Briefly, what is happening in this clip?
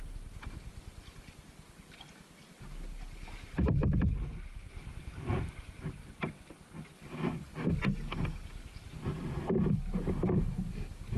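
Kayak paddle strokes in calm water: irregular splashes and drips from the paddle blades.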